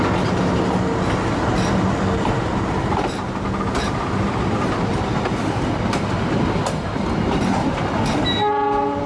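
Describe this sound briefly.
Passenger train coaches rolling past close by, the wheels clicking steadily over the rail joints with a continuous rumble.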